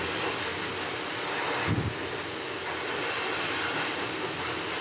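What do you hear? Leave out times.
Pet grooming blower (high-velocity dryer) running steadily, a loud rush of air from its hose blown through a dog's thick coat.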